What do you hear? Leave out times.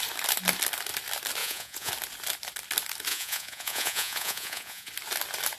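Small clear plastic bags of diamond painting drills crinkling as they are handled and turned, a continuous irregular crackle.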